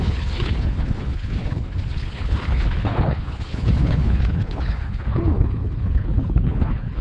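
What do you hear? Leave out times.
Wind rushing over the microphone of a skier's camera during a fast downhill run, with the hiss and scrape of skis on chopped-up snow surging and easing through the turns.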